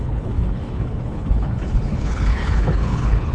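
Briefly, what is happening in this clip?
Steady low wind rumble on the microphone of a moving bicycle.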